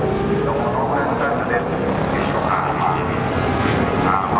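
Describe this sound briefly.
Suzuki GSX1400's inline-four engine revving up and falling back again and again, with short throttle blips between the rises, as the motorcycle is ridden through tight low-speed turns.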